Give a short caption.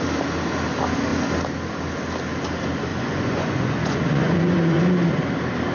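Semi-truck diesel engine idling, a steady low running sound.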